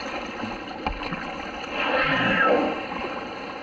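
Water splashing and rushing around a sea kayak, with a brief knock about a second in and a louder rushing whoosh about two seconds in that lasts about a second.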